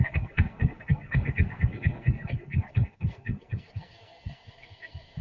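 Fingertips tapping rapidly on the bone beside the eyes, about five light taps a second, fading out about three and a half seconds in.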